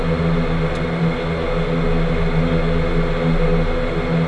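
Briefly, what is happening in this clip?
ATR 72-600's Pratt & Whitney PW127 turboprop engines and propellers running, a steady drone with a few constant low tones, heard inside the cockpit.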